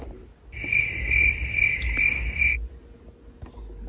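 Loud cricket chirping: a high, pulsing trill of about three chirps a second that starts just under a second in and stops after about two seconds.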